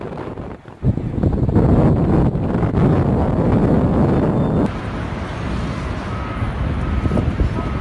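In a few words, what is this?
wind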